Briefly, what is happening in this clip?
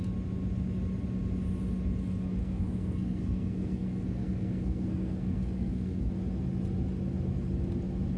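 Jet airliner cabin noise while taxiing.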